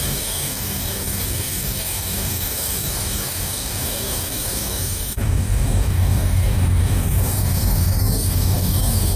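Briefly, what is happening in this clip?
Oxy-fuel cutting torch on a pipe beveler hissing steadily as it cuts a bevel into 10-inch schedule 80 steel pipe.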